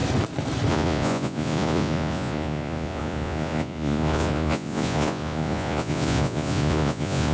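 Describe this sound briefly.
Aerial fireworks display.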